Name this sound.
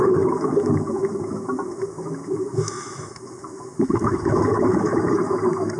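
scuba bubbles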